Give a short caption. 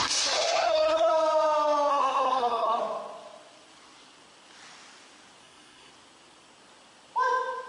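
Kendo kiai: long shouts that fall in pitch.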